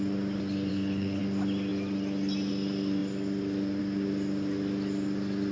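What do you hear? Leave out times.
A steady low hum made of several even tones, like a running motor, runs throughout under a high, steady insect drone.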